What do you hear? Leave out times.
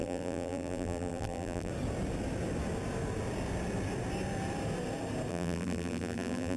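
Racing snowmobile's two-stroke engine heard on board, loud, its pitch rising and falling again and again as the throttle is worked through the course, over a constant rush of noise.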